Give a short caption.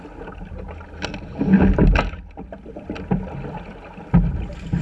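Double-bladed kayak paddle stroking through sea water, a steady run of splashing and dripping with a few sharp knocks.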